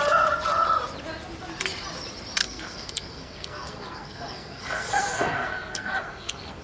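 Rooster crowing twice, about five seconds apart, with a few sharp clicks in between.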